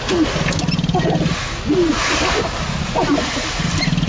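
Male sharp-tailed grouse displaying on a lek: three bursts of a rapid, low pulsing rattle from its stamping feet, with short clucking and cooing calls between them.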